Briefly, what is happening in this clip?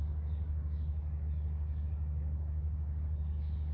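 Steady low rumble of distant traffic, with small birds chirping again and again over it.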